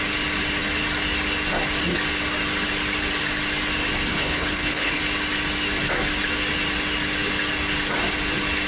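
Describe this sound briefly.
Aquarium filter running: a steady trickle of moving water over a constant low hum.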